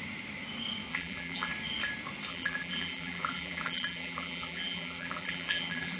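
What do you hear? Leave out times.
Hot water trickling from a gooseneck kettle onto V60 coffee grounds, with brewed coffee dripping into the glass server below.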